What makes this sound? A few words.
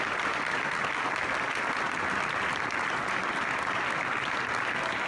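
applause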